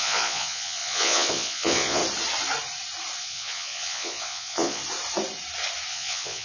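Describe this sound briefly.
A spiced vegetable and soybean curry sizzling in oil in a metal pan.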